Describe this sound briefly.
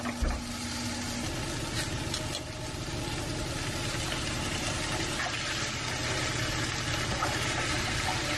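Kimchi, rice and canned tuna sizzling steadily in a frying pan while being stirred with wooden utensils.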